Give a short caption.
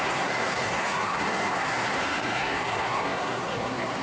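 A highway coach bus running as it manoeuvres slowly through a terminal bay, a steady vehicle noise with a few short faint beeps.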